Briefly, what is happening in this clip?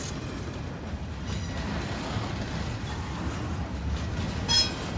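Double-stack container well cars of a freight train rolling past: a steady rumble of steel wheels on the rail, with an occasional sharp clank.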